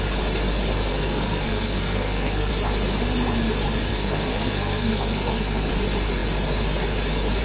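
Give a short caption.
Aquarium aeration and filtration running steadily: a constant low electric hum under an even rush of bubbling water.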